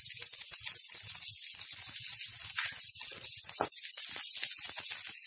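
Chopped ginger, garlic and onion sizzling in hot oil in a kadai, a steady hiss, while a wooden spatula stirs them, scraping and tapping against the pan.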